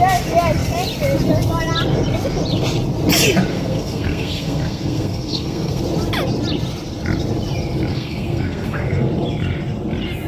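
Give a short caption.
Horses being ridden in a sand arena.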